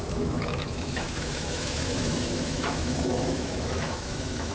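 Croaker fish sizzling on a gas grill while a wire grill basket is flipped over and set back down on the metal grates, with a couple of light metallic clinks.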